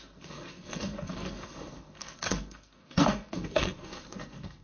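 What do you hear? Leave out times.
Packing tape being ripped off a large cardboard box and the cardboard flaps pulled open: several loud tearing rips.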